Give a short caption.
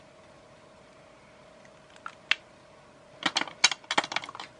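Lipstick cases clicking and clacking as they are handled and set into a clear acrylic organizer.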